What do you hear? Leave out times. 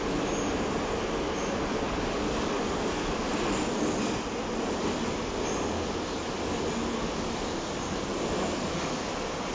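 Moscow Metro train running through a tunnel, heard from inside the carriage: a loud, steady rumble and roar of wheels on rails, with faint whining tones that come and go.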